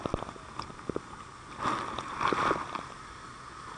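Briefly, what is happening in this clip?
Fire hose fog spray heard from a helmet camera: water rushing and droplets pattering and clicking on the camera housing.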